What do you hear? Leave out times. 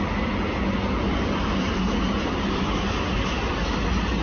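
Steady road traffic noise from cars passing on a multi-lane road: tyre and engine rumble.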